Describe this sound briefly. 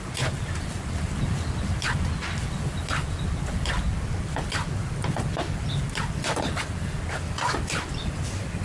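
Wooden spatula scraping and tapping against a nonstick wok while stir-frying instant noodles with pork and egg.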